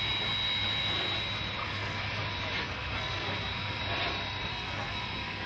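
Steam locomotive No. 18, an Alco 2-8-0 Consolidation, running past with its train: a steady low rumble with faint soft beats about once a second.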